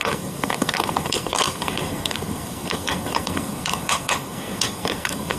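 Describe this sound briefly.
Hands rummaging through a makeup bag: plastic cosmetic cases and compacts clicking and clacking against each other in irregular sharp taps.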